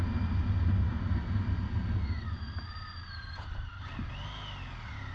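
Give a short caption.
Police motorcycle on the move.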